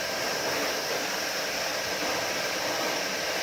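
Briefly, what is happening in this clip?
Steady hiss of a handheld spray gun on a hose washing the coil of a window air conditioner, with a steady whine under it and a few brief spatters.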